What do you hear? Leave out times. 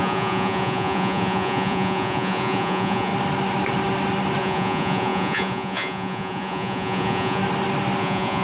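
Steady mechanical hum of a kitchen fan running over the stove. A few light clinks of a metal ladle against the pot as the chili is stirred.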